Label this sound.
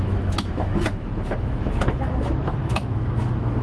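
chopsticks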